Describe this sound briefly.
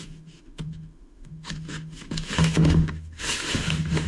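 Paper and cardboard packaging of an Apple Watch box being unsealed and opened by hand: tearing of the paper seal strips, rustling and sliding of card, and scattered small clicks.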